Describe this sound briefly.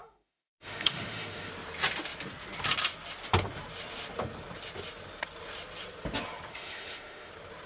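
An elephant trumpeting.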